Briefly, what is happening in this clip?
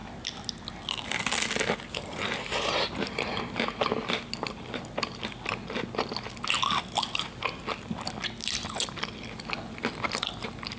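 Close-miked eating of a fried samosa dipped in sauce: crisp pastry crunching and wet chewing, a dense run of sharp crackly clicks that comes and goes in bouts.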